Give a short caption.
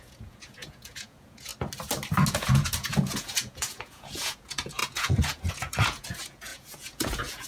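A corgi panting, with many short clicks and knocks scattered throughout.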